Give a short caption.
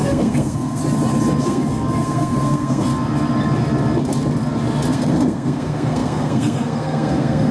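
JR East 115 series electric train running, heard from its KuMoHa 115 motor car: the MT54 traction motors hum with a steady whine over the rumble and clatter of the wheels on the rails.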